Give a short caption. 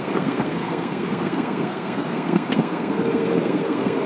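Miniature ride-on railway train running along the track: a steady rumble of wheels on rail with many small rapid clicks.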